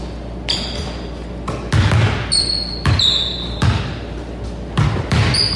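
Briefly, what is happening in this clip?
Basketballs bouncing on a hardwood gym floor in irregular dribbles, shots and catches, the hits echoing in the hall, with short high squeaks from sneakers on the court in between.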